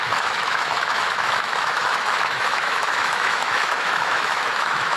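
Congregation applauding steadily in a large church auditorium.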